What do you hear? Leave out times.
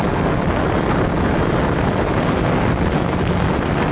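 Camera drone's motors and propellers humming steadily, the pitch wavering up and down as it manoeuvres.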